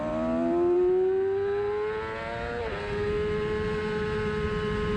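2006 Yamaha R6's inline-four engine pulling hard, its pitch rising through a gear, then dropping sharply about two and a half seconds in as it shifts up, and holding a nearly steady pitch after that.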